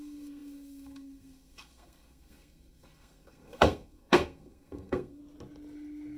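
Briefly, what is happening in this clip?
Cabin drawers being handled.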